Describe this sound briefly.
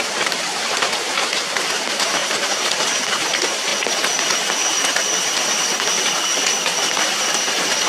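Steady tropical forest ambience.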